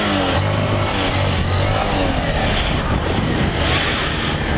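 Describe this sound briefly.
Yamaha motorcycle engine held at steady high revs through a wheelie.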